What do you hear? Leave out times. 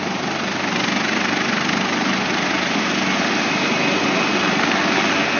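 Medevac helicopter running steadily, with a faint high whine, mixed with the noise of highway traffic.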